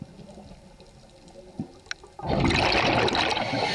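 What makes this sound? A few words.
scuba bubbles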